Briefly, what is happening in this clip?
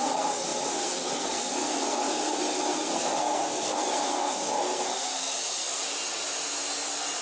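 Makita belt sander running with its abrasive belt pressed into the edge of a 2x4, grinding a slot into the wood.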